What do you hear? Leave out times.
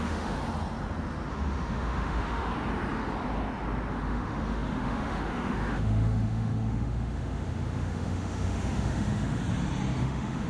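Road traffic with diesel buses and cars passing along a main road.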